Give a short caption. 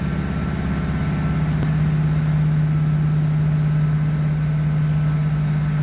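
Interior of a British Rail Class 156 Super Sprinter diesel multiple unit under way: the underfloor six-cylinder Cummins diesel engine and Voith hydraulic transmission give a steady low drone, with running noise from the wheels and track.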